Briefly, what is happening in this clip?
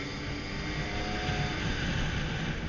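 Arctic Cat snowmobile under way on the trail, its engine pitch rising and falling repeatedly as the throttle changes.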